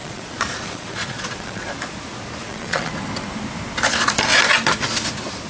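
A toy car's blister pack being handled and turned over in the fingers: the cardboard card and plastic blister rustling and crinkling, with a few faint taps and a louder burst of rustling about three and a half seconds in that lasts about a second.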